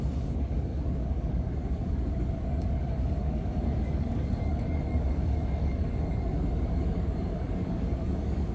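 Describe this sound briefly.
A pair of diesel freight locomotives rolling slowly past in reverse, their engines giving a steady, deep rumble.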